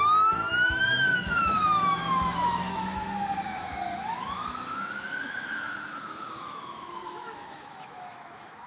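Police siren on a Ford Crown Victoria police car sounding a slow wail, rising and falling about every four and a half seconds, fading steadily as the car drives away.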